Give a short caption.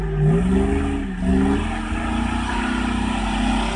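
Engine of a lifted mud truck on oversized tires revving hard as it drives through a flooded mud hole.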